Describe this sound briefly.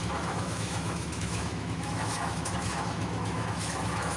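Concrete mixer machine's engine running steadily with a low, even hum.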